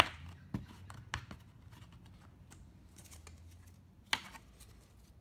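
Small PET plastic inserts clicking and tapping against plywood as they are flexed and pushed into round holes in a wooden frame. There is a sharp click just after the start, a few lighter ticks, and another sharp click about four seconds in.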